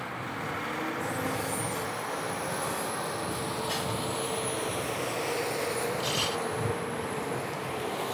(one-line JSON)
{"title": "Binckhorst, L' Aia, Paesi Bassi - Crackling flag", "date": "2013-03-14 00:55:00", "description": "A flag crackling and traffic. Recorded with Zoom H2n in mid/side mode.", "latitude": "52.06", "longitude": "4.34", "altitude": "2", "timezone": "Europe/Amsterdam"}